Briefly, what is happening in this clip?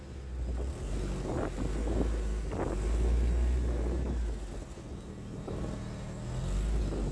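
Mitsubishi Lancer Evo V's turbocharged four-cylinder engine running at low revs as the car creeps out of the garage under its own power, with a few short crackles over the steady engine note.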